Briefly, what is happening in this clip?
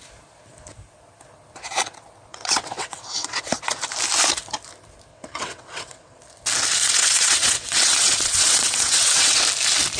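Clear plastic bag crinkling and tearing as it is opened by hand.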